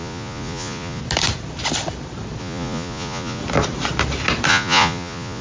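Trading cards being handled and shuffled through by hand: a sharp click about one and a half seconds in, then a few lighter clicks and rustles near the end.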